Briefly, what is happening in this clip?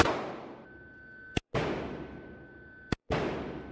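Gunshots fired on an indoor shooting range, very loud.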